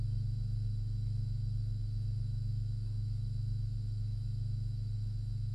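A steady low hum, even in level, that cuts off suddenly about five and a half seconds in.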